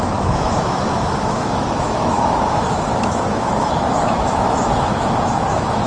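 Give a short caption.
Steady rush of shallow river water running over rocks, with faint, short, high chirps scattered through it.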